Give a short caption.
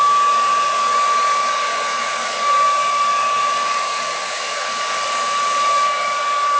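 Handheld blow dryer running steadily: rushing air with a steady high whine from the motor.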